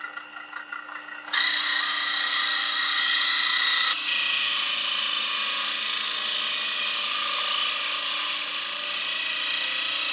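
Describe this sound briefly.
Drill press motor running with a steady hum as a hole saw cuts into plywood.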